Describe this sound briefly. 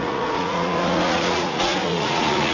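Several speedway superstock race cars' V8 engines running hard on the track, revving up and down.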